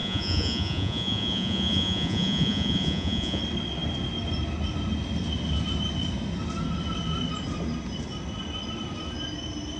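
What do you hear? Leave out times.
A Deutsche Bahn ICE high-speed train running into the station past the platform, with loud rolling wheel noise.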